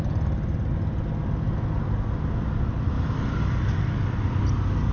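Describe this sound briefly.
Road traffic on a bridge.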